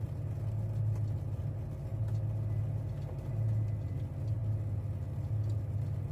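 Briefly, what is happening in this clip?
Truck's diesel engine running at low speed, a steady low drone.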